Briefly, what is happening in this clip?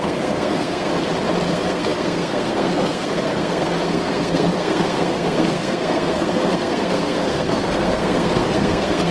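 Heavy rain drumming on a car's roof and windshield, heard from inside the car.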